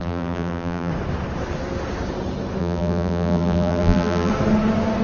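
Intercity V-set double-deck electric train pulling out, its traction motors starting to whine over the rolling noise. The whine and overall sound grow louder through the second half.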